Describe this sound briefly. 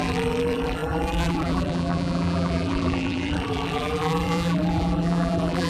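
Small-displacement motorcycle engine under way.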